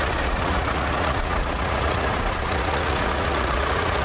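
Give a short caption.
Tractor engines running at low revs as a procession of vintage and modern tractors drives slowly past one after another, a steady low engine din.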